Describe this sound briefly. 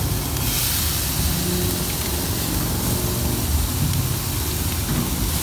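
Beef and chicken sizzling on a grill grate over a wood fire.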